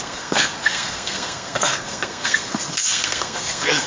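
Boots scuffing and slapping on concrete paving during jit dance footwork: a few sharp, irregular hits, the loudest about half a second in and near the three-second mark.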